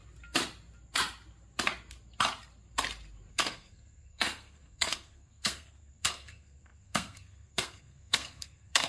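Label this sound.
knocking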